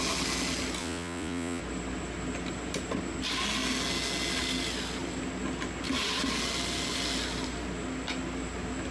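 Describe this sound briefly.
Small cordless electric screwdriver running in four short runs as it backs screws out of a car amplifier's mounting bracket, with sharp clicks of the bit, screws and metal parts in between.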